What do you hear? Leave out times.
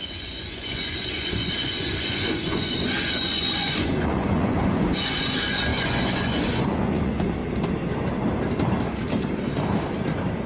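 Class 37 diesel-electric locomotive, with its English Electric V12 engine, passing close by while hauling wagons and a brake van, with high-pitched squealing over the engine noise.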